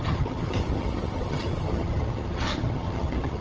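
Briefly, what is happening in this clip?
Hands handling a cardboard statue box: the outer box slid off and the inner cardboard box's flaps opened.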